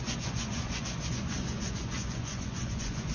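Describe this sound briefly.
Fingers scratching a dog's fur on its head.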